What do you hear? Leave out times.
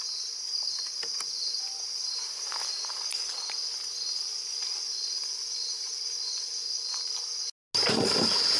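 Steady, pulsing chorus of insects in the woods, with a few faint snaps in the brush where a deer is crashing through a thicket.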